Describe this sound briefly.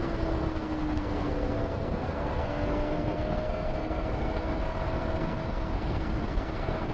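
Vehicle engine running hard at high revs under a heavy wind rush, its pitch slowly rising and falling with throttle and gear changes.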